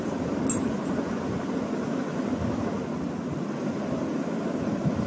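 Steady low rumbling background noise with no words, with a single short click about half a second in.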